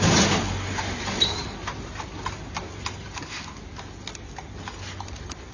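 Irregular light clicks and knocks from food being handled on a steel prep tray, over a steady low hum, with a brief rush of noise just after the start.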